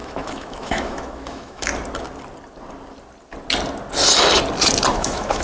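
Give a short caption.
Close-up eating sounds: fingers picking through crispy fried chicken and crunchy anchovy sambal, giving many small crackles and clicks.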